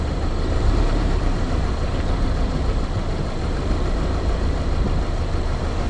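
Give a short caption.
2020 Subaru Outback's flat-four engine and tyres on a rough dirt track, heard from a hood-mounted camera. A steady, deep rumble of the car driving along.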